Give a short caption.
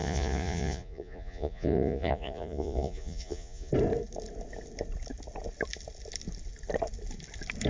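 Water sloshing and gurgling, broken by many irregular sharp knocks and splashes.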